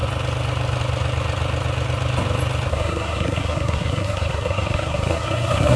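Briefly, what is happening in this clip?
Timberjack 225 cable skidder's diesel engine idling steadily.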